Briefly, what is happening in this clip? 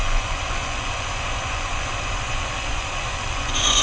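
Homemade electro-mechanical resonance motor running.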